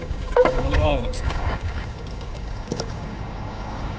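Wooden kyykkä throwing bat landing and striking the wooden pins: one sharp wooden clack about half a second in, then a lighter clack near three seconds.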